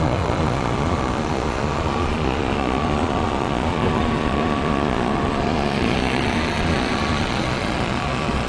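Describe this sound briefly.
Steady background hum of vehicle engines and outdoor noise.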